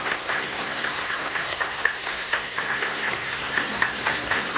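Audience applauding, with one pair of hands clapping close by at about four claps a second over the crowd's steady clapping.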